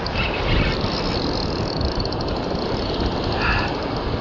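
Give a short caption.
Shimano Stradic 5000 spinning reel's drag ticking rapidly as a hooked snook runs and pulls line off the spool, over a steady rush of wind on the microphone and surf.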